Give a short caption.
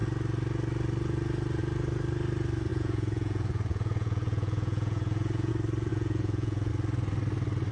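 Engine of a Honda ATC 250SX three-wheeler, a four-stroke single, running steadily while riding a dirt trail.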